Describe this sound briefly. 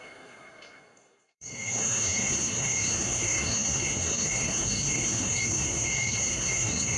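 Night chorus of frogs and insects.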